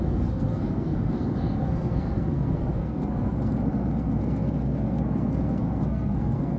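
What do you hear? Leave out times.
Steady cabin noise of a Boeing 737 MAX airliner in cruise, heard from a window seat: a deep, even rush of airflow and jet engines with no changes.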